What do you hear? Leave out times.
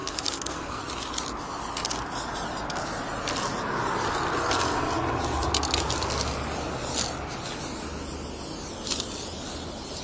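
Aerosol spray-paint can hissing in many short bursts against a corrugated metal wall.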